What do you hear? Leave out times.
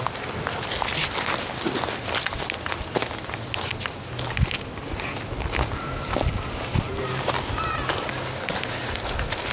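Footsteps crunching and crackling through dry leaf litter and twigs on a woodland floor, an irregular run of sharp crackles from people walking.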